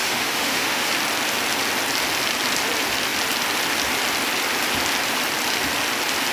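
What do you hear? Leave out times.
Heavy rain falling steadily on a tin roof and on leafy trees, with water pouring off the roof edge.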